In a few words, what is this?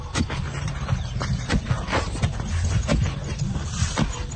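hoe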